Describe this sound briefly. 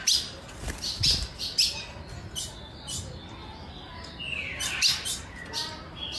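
Female ultramarine grosbeak (azulão) giving short, high call notes, one after another at uneven intervals. A few low thumps break in.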